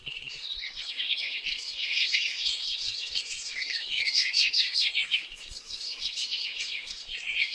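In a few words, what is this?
birds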